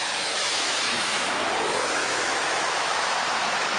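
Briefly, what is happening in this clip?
Landing airplane passing low overhead on final approach.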